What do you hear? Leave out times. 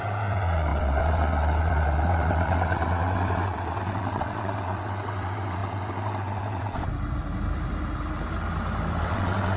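Heavy diesel machinery, a crawler bulldozer and dump trucks, running and working steadily.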